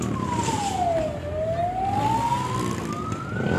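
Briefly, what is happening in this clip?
A vehicle siren sounding a slow wail.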